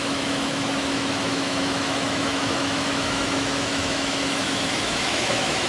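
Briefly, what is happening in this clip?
Several robot vacuum cleaners (iRobot Roombas, a Xiaomi Mi Robot Vacuum-Mop 1C and a Samsung POWERbot) running at once, a steady whir of suction fans and brushes with a low hum that swells and fades. A few light clicks come through now and then.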